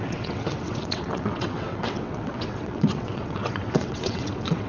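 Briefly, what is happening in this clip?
A person eating close to the microphone, chewing panta bhat (water-soaked rice) with fried vegetables and fish: a steady run of small crunches, clicks and wet mouth sounds.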